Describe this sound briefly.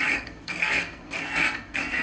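Wind-up horn gramophone's turntable mechanism spinning up to speed before the needle is set down.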